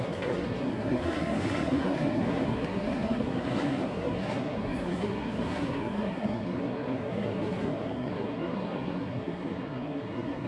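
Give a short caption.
Mercedes-Benz Citaro Facelift city bus's OM 457 hLA straight-six diesel idling with a steady hum.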